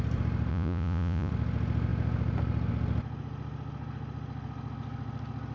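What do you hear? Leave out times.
Engine of a Wood-Mizer portable sawmill running steadily.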